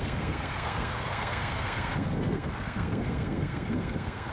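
Vintage tractor engines running steadily in the field, a low continuous engine sound.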